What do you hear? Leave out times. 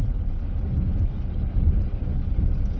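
Steady low road and engine rumble inside a moving car's cabin, with a few faint clicks.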